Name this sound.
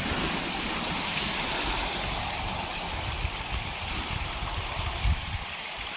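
stream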